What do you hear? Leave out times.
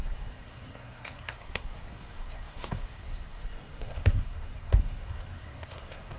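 Plastic shrink-wrap and a cardboard hockey card box being torn open and handled: irregular sharp crinkles and crackles.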